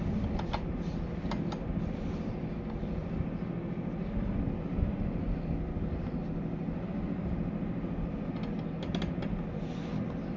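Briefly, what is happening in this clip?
Small 220 V electric fan heater running: a steady fan whir and motor hum, with a few light clicks and taps as its plastic casing is handled.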